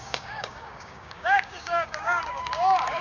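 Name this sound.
crowd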